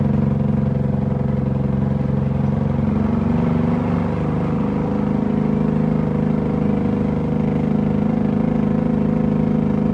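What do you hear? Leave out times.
Heavy truck's diesel engine running under load, heard from inside the cab.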